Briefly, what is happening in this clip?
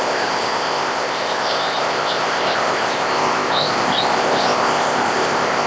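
Forest ambience: a steady hiss of insects with a thin, high held insect tone, and a few faint, short, high bird chirps scattered through.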